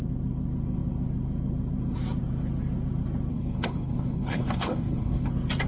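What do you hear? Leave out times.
Steady low hum of the Subaru Forester's flat-four engine heard from inside the car's cabin.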